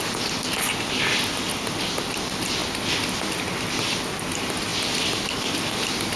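Ragdoll cat lapping milk from a stainless steel bowl: a rapid, steady run of small clicks from its tongue.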